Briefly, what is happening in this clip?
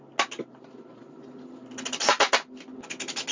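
Wooden boards being pushed and slid across a padded moving blanket, rubbing and scraping.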